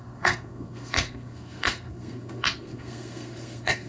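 Silicone pop-it fidget toy's bubbles being pushed in one at a time by fingers: about six sharp, loud pops at an uneven pace, with a pause before the last one.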